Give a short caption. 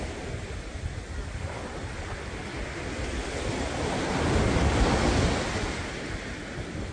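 Small sea waves breaking and washing up a sandy beach.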